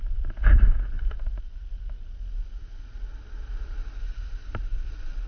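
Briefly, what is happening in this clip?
Wind rushing over the microphone as a snowboard rides through powder snow, a steady low rumble with the board's hiss and scrape in the snow.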